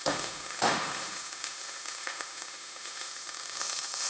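Two sharp snaps as cinnamon sticks are broken in half by hand, the second louder, over the steady sizzle of a leg of lamb and vegetables frying in a hot pot. Near the end the sizzle grows louder as the broken pieces go into the pot.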